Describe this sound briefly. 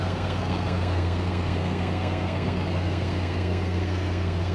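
Hino 500 concrete mixer truck's diesel engine running steadily at an even speed, a constant low hum with no change in pace.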